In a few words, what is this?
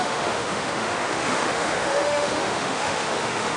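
ocean waves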